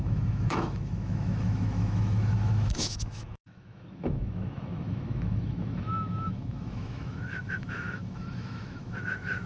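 A vehicle's engine running with a steady low hum, ended by a sharp click and a sudden brief dropout a little over three seconds in. After it, a quieter steady rumble with a few faint, short high chirps near the end.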